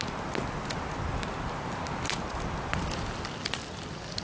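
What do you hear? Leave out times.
Wood campfire crackling.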